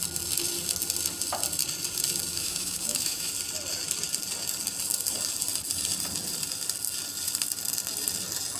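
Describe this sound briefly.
Shielded metal arc (stick) welding: the electrode's arc crackles and sizzles steadily as it burns a bead on a steel plate.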